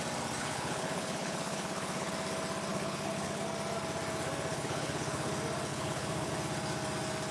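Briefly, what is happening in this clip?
The gas engine of a homemade band sawmill running steadily while its bandsaw blade cuts along a timber, with a steady high whine over the engine's hum.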